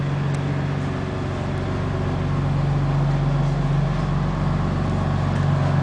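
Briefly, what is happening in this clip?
5.9-litre Cummins diesel engine of a school bus idling steadily, heard from inside the bus cabin as a low, even hum that swells and eases slightly.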